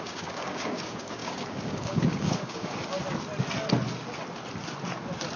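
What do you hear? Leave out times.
Indistinct voices of people talking at the water's edge, with scattered short knocks and crunches as an aluminum canoe is pushed off the gravel bank into the river.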